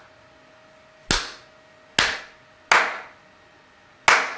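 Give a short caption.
Five single hand claps, unevenly spaced, each dying away in a short room echo, clapped at a microphone sound-sensor module to trigger an Arduino clap switch.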